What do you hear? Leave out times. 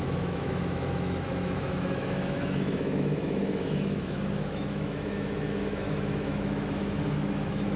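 Farm tractor engine running steadily under way on a dirt track, heard from inside the tractor's cab.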